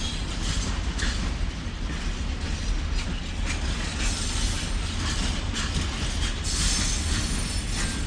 freight train, Montzen
Montzen goods station, freight train with 2 Belgian class 55 GM diesels, revving engines and then driving off. Zoom H2.
7 October